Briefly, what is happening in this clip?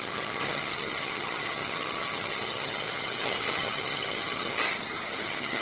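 Clark forklift engine running steadily as the forklift lifts a car on its forks.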